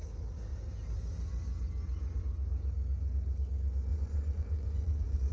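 Diesel locomotive approaching from a distance: a low, pulsing engine rumble that grows steadily louder.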